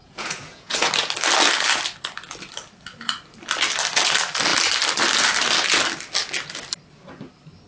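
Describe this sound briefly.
Paper pattern pieces and Diatex non-slip tape being handled: four crinkling, tearing bursts as tape is pulled and torn from its roll and pressed onto the paper, with small clicks and rustles between.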